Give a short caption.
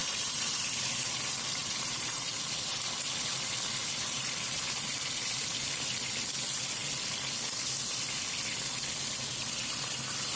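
Fish frying in hot cooking oil: a steady, loud sizzle with no break, over a low steady hum.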